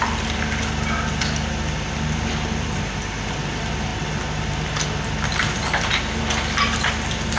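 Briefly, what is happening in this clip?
Diesel engine of a Doosan wheeled excavator running steadily at idle, a low even drone.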